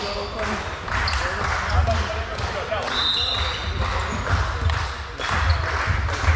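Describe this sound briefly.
Indoor volleyball in a large, echoing sports hall.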